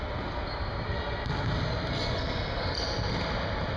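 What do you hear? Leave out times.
Basketball being dribbled on a hardwood gym floor, each bounce echoing in the large hall.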